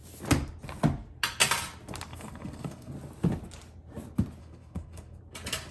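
Large cardboard shipping box being handled: irregular knocks and scrapes as it is set down and turned, and fingers pick at its edge and tape. The sharpest knock comes about a second in.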